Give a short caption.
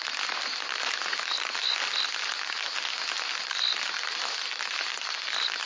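Rain falling steadily, a dense crackling patter of drops on a wet wooden deck and tent.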